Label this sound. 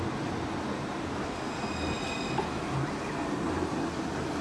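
tram wheels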